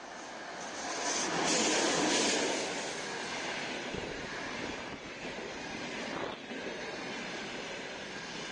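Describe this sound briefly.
Russian Railways passenger coaches running past at speed, a continuous rushing rumble of wheels on rail with knocks from the rail joints and a thin steady squeal.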